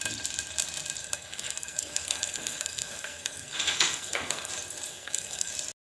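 Sliced onions sizzling gently in oil in a clay matka pot over a low gas flame: a steady crackling hiss, with a louder spell of crackles about three and a half seconds in. The sound cuts off suddenly near the end.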